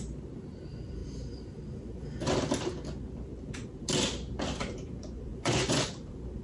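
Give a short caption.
Small makeup items clattering and clicking against one another and a plastic storage drawer as a hand rummages through it. It comes as a series of short, uneven rattles.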